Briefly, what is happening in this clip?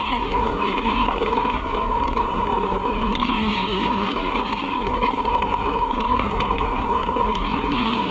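Motocross dirt bike engine running under load.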